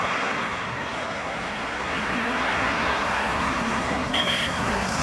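Engine of an open-top military jeep running steadily as it drives along, with road noise; it starts suddenly just after the beginning.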